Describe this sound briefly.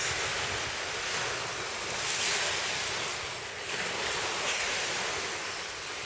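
Small waves washing onto a sandy beach.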